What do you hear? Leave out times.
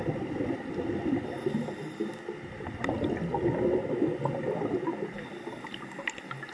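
Muffled, churning underwater water noise picked up by a camera sealed in an underwater housing.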